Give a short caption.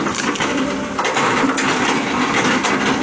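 Sumitomo excavator's diesel engine running with a steady hum, rising in long loud stretches as the hydraulics work the log grapple. Over it come knocks and crunches as the grapple grips and lifts rubber-wood logs.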